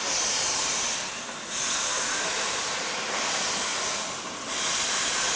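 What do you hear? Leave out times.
Metre-gauge steam locomotive moving off with its cylinder drain cocks open: a loud steam hiss broken by short gaps that come closer together as it gathers speed.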